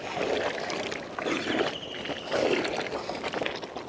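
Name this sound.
stirring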